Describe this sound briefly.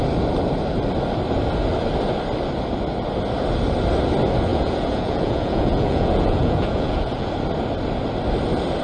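Ocean surf washing and breaking around sea rocks, mixed with wind buffeting the microphone.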